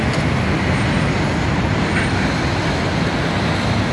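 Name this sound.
road traffic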